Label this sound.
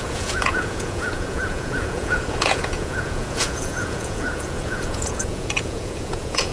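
bird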